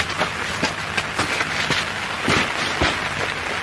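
Footsteps on gravel and camping gear being handled, with several short knocks and thuds, the last ones as a plastic water bottle and a food tray are set down on a wooden camp table.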